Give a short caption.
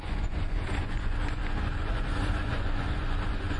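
Steady, loud rumble of a moving road vehicle heard from on board, with a constant low drone underneath.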